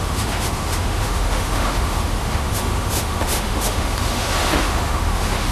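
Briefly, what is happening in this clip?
Blue coloured pencil scratching on paper in short, repeated strokes, over a steady low hum.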